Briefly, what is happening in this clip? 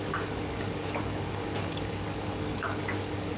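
Falafel sizzling in a deep fryer's hot oil, with the wire skimmer clinking against the steel fryer now and then, two clinks louder than the rest.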